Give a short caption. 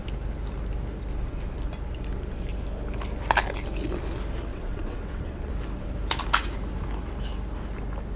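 Crisp fried fuchka (panipuri) shells being cracked open and crunched while eaten, with chewing between. A few sharp cracks stand out over a steady low hum.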